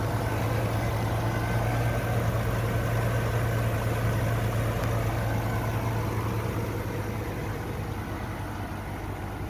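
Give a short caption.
2014 GMC Sierra 2500 HD's V8 engine idling steadily with the hood open, a constant low hum.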